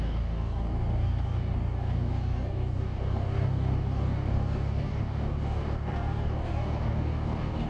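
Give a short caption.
Car engine and road noise heard from inside a car driving slowly along a town street: a steady low rumble.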